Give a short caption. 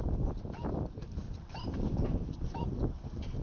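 Footsteps on a concrete yard, a run of irregular knocks over a low rumble.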